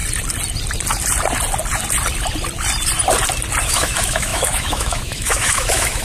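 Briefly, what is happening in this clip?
Shallow water splashing and sloshing as a person wades and handles things in a plastic bucket standing in the water.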